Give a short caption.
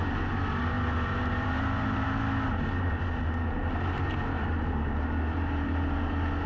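Factory Stock dirt-track race car's engine running hard under racing load, heard from inside the cockpit.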